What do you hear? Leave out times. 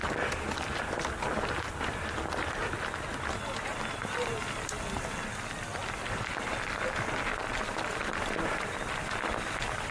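Mountain bike tyres rolling over a loose gravel track, a faint steady crunch scattered with many small clicks and rattles from the bike.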